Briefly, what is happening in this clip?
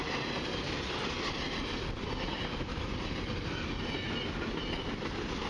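Canadian Pacific intermodal freight cars rolling past at speed: a steady, loud rumble of steel wheels on the rails with a scatter of clacks from the wheels.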